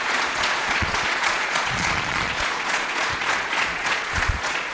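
Audience applauding, a steady patter of many hands clapping that slowly dies down toward the end.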